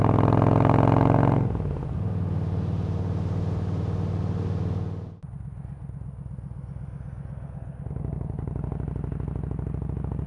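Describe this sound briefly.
Yamaha V-Star 1300's V-twin engine heard from the rider's seat.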